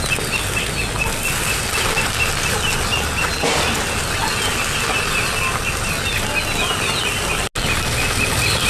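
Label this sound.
grilling chicken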